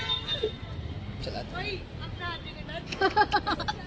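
A vehicle horn sounds one held note for about a second at the start, over a steady rumble of street traffic; people's voices follow.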